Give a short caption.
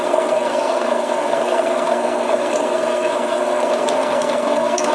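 Benchtop metal lathe running steadily, its spindle turning an acrylic pipe-stem blank while a pilot drill bit in the tailstock chuck is fed slowly into it: an even mechanical hum of several steady tones, with faint scattered ticks.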